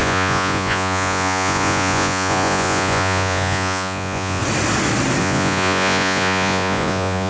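Steady background road traffic noise with a low hum, and a light knock about half a second in as the plastic thermo-fan assembly is set down into the engine bay.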